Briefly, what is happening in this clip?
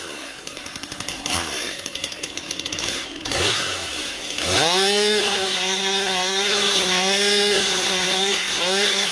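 Stihl MS 261 C-M chainsaw's two-stroke engine free-revving with no wood being cut.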